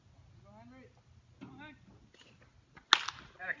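Baseball bat hitting a pitched ball: one sharp crack about three seconds in, with a brief ring, followed by spectators shouting. Faint voices call out before the hit.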